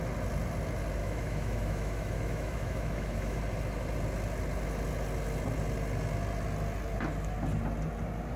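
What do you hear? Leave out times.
Caterpillar E120B hydraulic excavator's diesel engine running steadily as it works.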